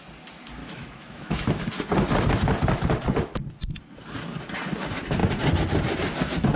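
Cardboard scraping and rustling as a cardboard shipping box is worked up and off a boot box inside it. The noise comes in two spells, with a brief pause just before the middle.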